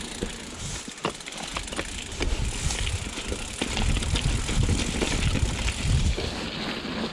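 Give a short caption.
Mountain bike rolling downhill over a rough dirt trail: tyres crunching over dirt, roots and stones while the frame and chain rattle with each bump.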